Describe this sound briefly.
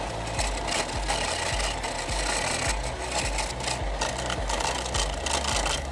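Turning chisel cutting a spinning wooden blank on a wood lathe: a rough rasping scrape that swells and fades as the tool is pressed in, over the lathe's low hum.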